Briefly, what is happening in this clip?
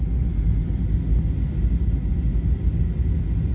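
Steady cabin rumble inside an Airbus A320-200 airliner during its descent on approach, with engine and airflow noise and a faint steady high whine.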